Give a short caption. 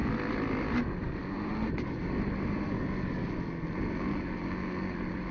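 Engine of the vehicle carrying the camera, running hard and repeatedly revving up and falling back as it goes round a dirt track, with wind and rushing noise throughout.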